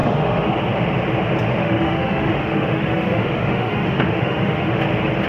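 Steady whir of the air-conditioning blower inside an enclosed Ferris wheel gondola, with a low hum underneath.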